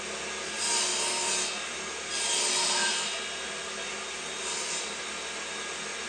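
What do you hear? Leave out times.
Table saw running steadily, with five louder bursts of sawing as the blade cuts through 18 mm plywood in repeated passes.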